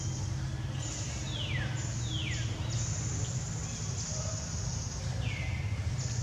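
Outdoor ambience: a high insect-like buzzing that starts and stops in stretches, three short whistled calls that each fall in pitch, two of them close together about one and a half seconds in and one near the end, over a steady low rumble.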